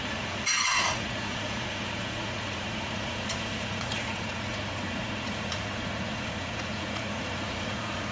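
A short, loud clatter of kitchenware about a second in, then two faint taps as wooden chopsticks stir the soup in a wok. A steady low hum runs underneath.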